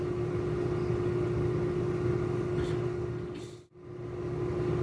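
Steady background hum with one constant mid-pitched tone over a low drone and faint hiss, dropping out briefly just before four seconds in.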